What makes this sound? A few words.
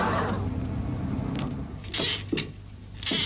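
laughter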